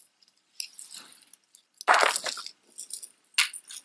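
Beaded necklaces and metal chain being handled: a sharp click at the start, a light rattle of beads about a second in, then a louder clatter and rustle of beads and chain about two seconds in, and a few more clicks near the end.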